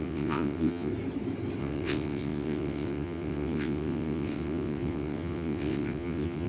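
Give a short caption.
Eating by hand: boiled rice squished and mixed in a steel bowl, with a few faint, light clicks, over a steady low hum.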